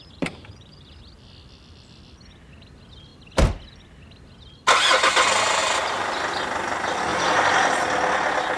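A few faint footsteps, then a car door shutting with a thump about three seconds in. About a second later the pickup truck's engine starts abruptly and keeps running.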